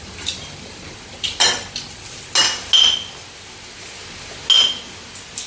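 Spoon clinking against a ceramic bowl about four times, two of the clinks ringing briefly.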